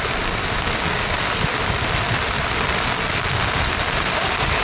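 Steady hiss of rain falling on floodwater, with irregular low rumbling underneath.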